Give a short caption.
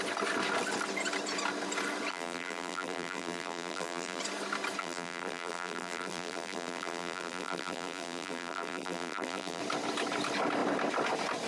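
JR West 283 series limited express train running, heard from the cab and played back fast. It is a quick, continuous rattling clatter of wheels over rail joints and points over a steady hum.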